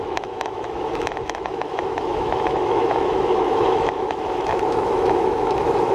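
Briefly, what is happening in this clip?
Road bicycle riding over rough pavement, heard through a handlebar-mounted action camera.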